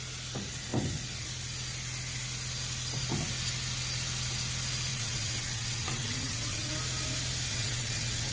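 Winter wheat seed pouring in a steady stream out of a seed drill's hopper through its Fenix metering unit as the hopper is emptied, a steady hiss of falling grain over a constant low hum.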